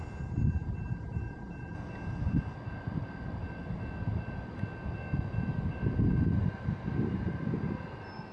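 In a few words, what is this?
train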